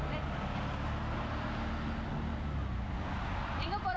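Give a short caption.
Auto-rickshaw's small engine running steadily under way, heard from inside the open cab, with road and traffic noise around it; its low drone shifts pitch a couple of times as the speed changes.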